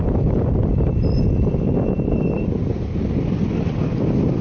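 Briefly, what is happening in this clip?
Steady rumble and road noise of a moving vehicle, with wind on the microphone.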